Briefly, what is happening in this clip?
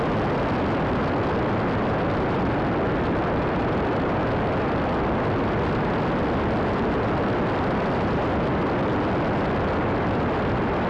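Steady, loud rush of airflow over the onboard camera's microphone on a radio-controlled glider in flight, with no motor tone heard.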